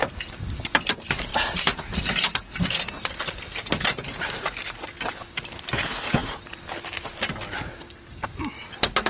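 Steel crowbars clanking and scraping against a steel gun safe as several people pry at its door: a busy run of sharp metallic knocks and scrapes.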